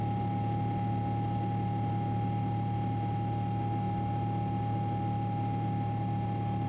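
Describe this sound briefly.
Boeing 777-300ER's GE90-115B turbofan engines heard inside the cabin in flight: a loud, steady rush of engine and air noise with a constant whine on one pitch over a low drone.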